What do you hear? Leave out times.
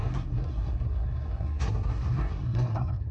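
Cat 304E2 mini excavator's diesel engine running steadily under digging load, heard from the cab, with frequent irregular clanks and scrapes of the bucket working through hard, stony ground.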